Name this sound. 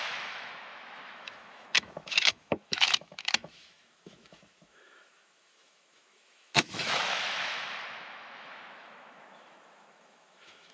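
rifle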